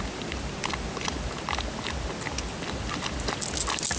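Soft scattered clicks and rustles of a cast net being handled and gathered for a throw, the net and its weighted rope knocking and rubbing. The clicks come faster and louder near the end as the net is swung out.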